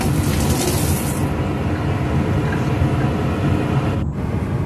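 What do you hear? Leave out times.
A steady low hum fills the kitchen, with a few light knife taps on a wooden cutting board as tomatoes are sliced.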